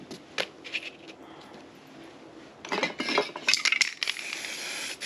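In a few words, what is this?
spray can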